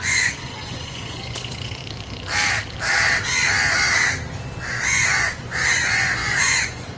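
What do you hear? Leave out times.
Crows cawing over and over: dozens of short calls, often in quick runs.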